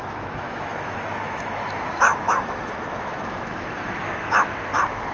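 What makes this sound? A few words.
dog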